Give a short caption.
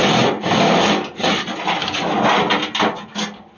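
Hand tools working a sheet-metal gutter.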